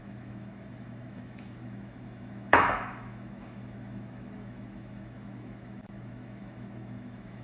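A single sharp knock about two and a half seconds in, a small bowl set down on the kitchen counter, over a steady low hum.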